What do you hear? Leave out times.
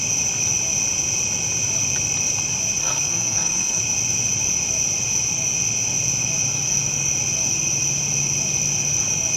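Steady chorus of night insects, crickets and the like, a continuous high-pitched trilling at several pitches at once that never lets up. A few faint clicks sound now and then.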